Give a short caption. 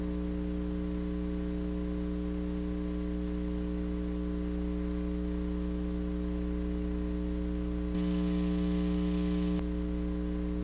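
Steady electrical mains hum with a buzzy stack of overtones and no speech.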